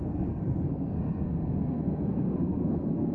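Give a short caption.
Freight locomotive air horn sounding three blasts, the last the longest and loudest, as the train approaches.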